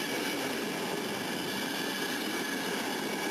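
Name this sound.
train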